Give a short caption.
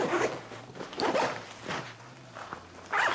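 Zipper on an Evergoods CHZ26 ballistic-nylon backpack being pulled in several short strokes as the bag and an inner pocket are opened, with the nylon fabric rustling under the hands.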